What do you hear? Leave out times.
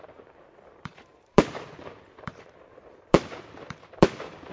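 142-shot consumer compound firework cake firing: a long series of sharp bangs from shots launching and bursting overhead, each trailing off in an echo.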